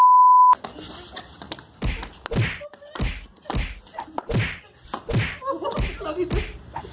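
A loud, steady 1 kHz test-card beep for about a second, then a run of about eight sharp whacks and thuds, blows landing on a man lying on the ground in a staged beating, with some shouting between them.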